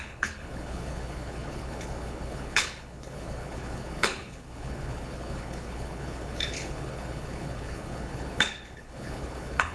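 A small hammer tapping a screwdriver against the steel locking bracket on the large gear nut of a 41TE transaxle: about eight sharp metallic taps, spaced irregularly, with a quick pair near the end.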